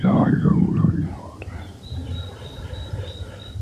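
A man speaking on an old, noisy recording for about a second and a half, then hiss with a faint high steady whine.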